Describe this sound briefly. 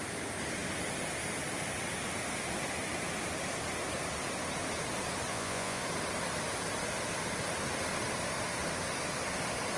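Canyon stream rushing over low stepped weirs and between boulders.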